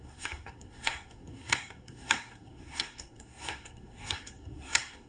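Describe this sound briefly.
Kitchen knife slicing a carrot on a cutting board.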